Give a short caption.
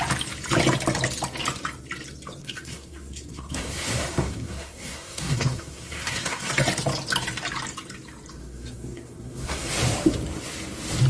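Water sloshing and splashing in a stainless steel basin as gloved hands swish and squeeze blanched king oyster mushroom pieces, rinsing them in cold water, in irregular bursts.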